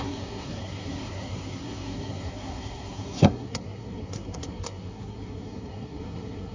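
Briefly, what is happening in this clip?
Mitsubishi Pajero engine idling, heard from inside the cabin as a steady low hum.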